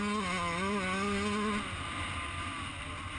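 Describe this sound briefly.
Dirt bike engine heard from on board, revving hard with its pitch climbing and dropping again and again as the throttle is opened and rolled off through the gears.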